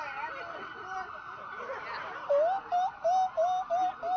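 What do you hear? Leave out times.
An emergency vehicle's siren wails as it passes.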